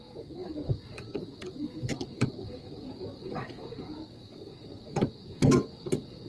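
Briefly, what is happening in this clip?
Scattered metallic clicks and knocks as a suspension bolt and hand tools are handled under the car.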